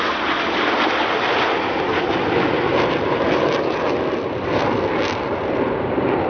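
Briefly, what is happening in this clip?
A formation of eight KAI T-50 Golden Eagle jets flying by. Their single F404 turbofan engines make a steady, loud jet noise.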